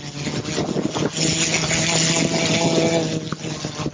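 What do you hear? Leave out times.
Quadcopter drone's motors and propellers humming steadily.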